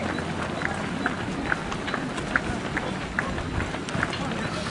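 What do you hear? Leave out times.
Footfalls of a large pack of marathon runners in running shoes on asphalt: a dense, continuous patter of many feet.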